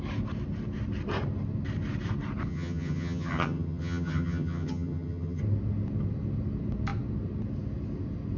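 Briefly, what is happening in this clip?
Kitchen food preparation.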